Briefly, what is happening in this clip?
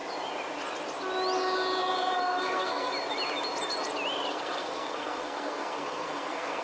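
Trackside ambience: birds singing with repeated sweeping chirps and trills over a steady distant hum.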